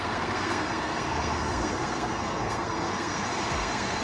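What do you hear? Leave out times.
A Bombardier CRJ-200 regional jet's two rear-mounted General Electric CF34 turbofans running at taxi power: a steady jet whine, with high tones over a broad rush.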